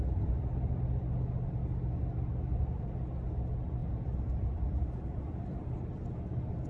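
Steady low drone of road and engine noise inside a moving car at highway speed, easing slightly after about five seconds.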